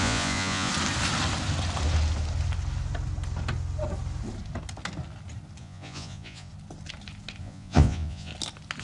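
A car on a wet street, its engine and tyre hiss fading over the first few seconds as it pulls up and stops. Then two car doors slam, a little over a second apart.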